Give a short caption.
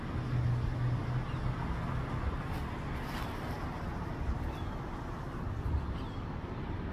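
Road traffic: a steady low rumble.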